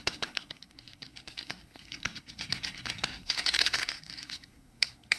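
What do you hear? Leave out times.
Plastic toy surprise eggs clicking and clacking against one another as they are picked up and handled, with stretches of crinkling and tearing as the printed plastic wrapping is peeled off an egg.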